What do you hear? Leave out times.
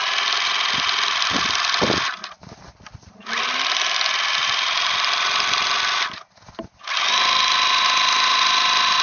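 Bernina 380 sewing machine stitching binding onto a quilt.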